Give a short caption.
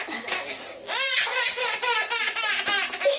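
A baby laughing hard in quick repeated bursts, with high-pitched squeals.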